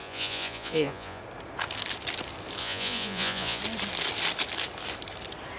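Wrapping paper crinkling and rustling in hands as a small gift is unwrapped.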